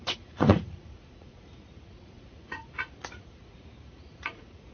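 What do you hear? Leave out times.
A few light clicks and clinks of small objects being handled at a table.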